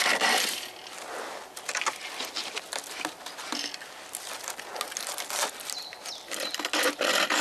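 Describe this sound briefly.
Homemade wooden frame saw cutting through a branch with quick, even back-and-forth strokes. It saws in two bouts.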